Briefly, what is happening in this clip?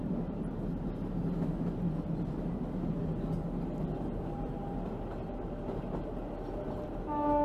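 Narrow-gauge train running along the track, a steady rumble of wheels and coaches heard from a coach window.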